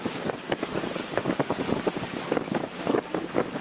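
Sightseeing boat under way on a lake: water splashing and rushing along the hull in a dense, irregular crackle, with wind buffeting the microphone.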